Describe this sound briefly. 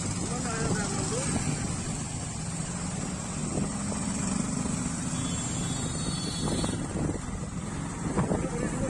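Motorcycle engine running steadily with road noise, heard from on the bike as it rides slowly through traffic.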